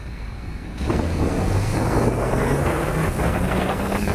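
Quadcopter's DJI 2212 brushless motors with 9450 propellers spinning up for takeoff: about a second in the sound jumps louder and the motor hum rises steadily in pitch, with propeller wash buffeting the microphone.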